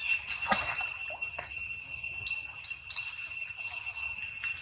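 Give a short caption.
Insects shrilling in one steady, unbroken high-pitched drone, with a few faint ticks.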